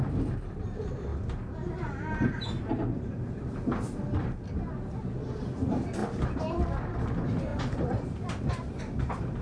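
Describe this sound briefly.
Train running heard from inside a passenger car: a steady rumble of wheels on the rails with scattered clicks. Indistinct voices come and go over it.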